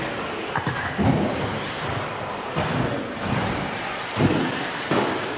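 2WD electric RC buggies racing on an indoor track: a steady wash of high motor whine and tyre noise, with a few short knocks from the cars landing or hitting the track.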